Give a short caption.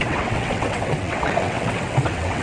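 Outdoor swimming pool ambience: a steady wash of water with light splashing from swimmers and faint distant voices.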